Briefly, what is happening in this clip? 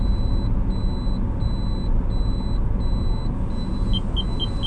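A car's parking sensor beeping in quick short pips while parking, in two spells.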